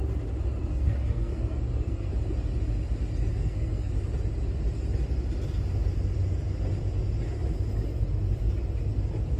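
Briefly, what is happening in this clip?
Intermodal freight train's wagons rolling past, a steady low rumble.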